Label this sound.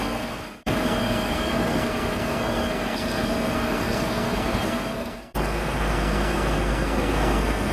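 fire engine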